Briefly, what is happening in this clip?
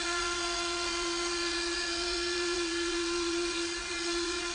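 Table-mounted router running with a steady high whine as its bearing-guided bit profiles the edge of a plywood cutting board.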